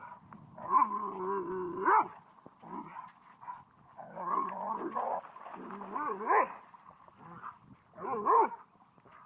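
German Shorthaired Pointers vocalizing at each other in play: pitched, wavering growl-like calls in three bouts, the last one short and loud near the end.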